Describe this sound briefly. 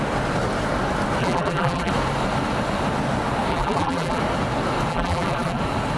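Steady road noise of a moving car heard from inside the cabin: engine and tyres on the pavement, mostly a low rumble with no change in pace.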